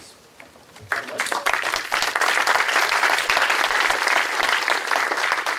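Audience applauding: many hands clapping, starting suddenly about a second in and holding steady.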